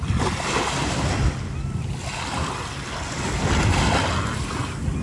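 Small waves breaking and washing up on a sandy shore, surging a few times, with wind rumbling on the microphone.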